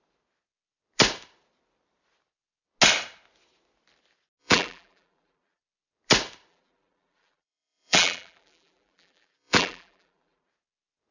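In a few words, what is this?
crack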